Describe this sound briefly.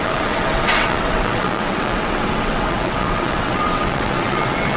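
Boeing 787-8 Dreamliner's Rolls-Royce Trent 1000 jet engines at takeoff power as it rolls, lifts off and climbs away.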